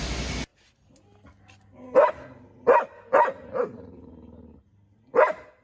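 Large pit bull–type dog barking in two bursts, four barks and then three after a short pause, with its hackles raised. The barks follow a second of steady background noise that cuts off abruptly.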